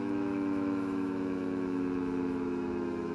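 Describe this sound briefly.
Federal Signal 2T22B dual-tone electromechanical warning siren winding down.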